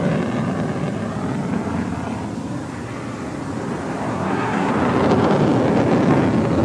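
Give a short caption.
Jet noise from a Sukhoi Su-27 fighter's twin turbofan engines in flight.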